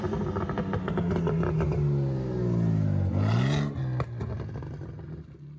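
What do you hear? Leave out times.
BMW 335i's turbocharged straight-six driving past under light throttle, its engine note falling.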